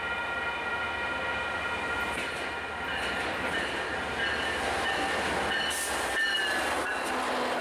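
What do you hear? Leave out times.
An MBTA diesel-hauled commuter train passing at speed.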